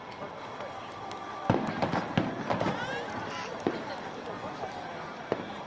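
Fireworks aerial shells bursting: a sharp bang about two seconds in, then several more in quick succession over the next two seconds, with people talking around the microphone.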